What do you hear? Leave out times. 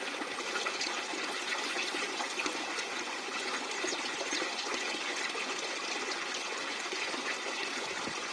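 Steady running water, a trickling stream, flowing evenly throughout.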